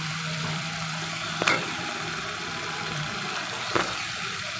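Mustard-coconut spice paste sizzling steadily in hot oil in a karai as fried whole brinjals are laid into it, with two short knocks, one just under two seconds in and one about four seconds in.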